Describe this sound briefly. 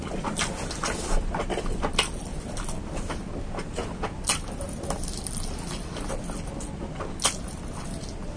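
Close-miked eating: chewing and wet lip-smacking mouth clicks, with fingers picking rice and chicken from a styrofoam food box. The clicks come at an uneven pace, a few of them sharper and louder than the rest.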